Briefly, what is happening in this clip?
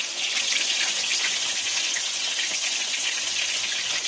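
Masala-marinated fish pieces deep-frying in hot oil in a karahi: a loud, steady sizzle with fine crackling that starts suddenly as the first piece goes in.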